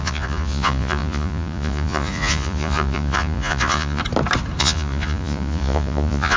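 Light, scattered clicks and taps of small plastic Littlest Pet Shop figurines being handled and knocked against a plastic toy house.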